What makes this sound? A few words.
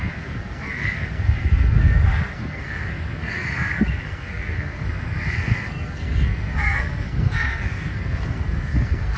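crow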